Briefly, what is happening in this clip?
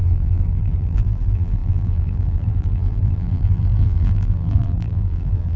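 Steady low rumble of a car's engine and road noise heard from inside the cabin as it inches forward in slow traffic.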